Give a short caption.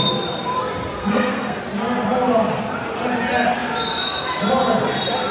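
Echoing gym full of overlapping voices from coaches and spectators around several wrestling mats, with occasional thumps. Short referee whistle blasts sound several times.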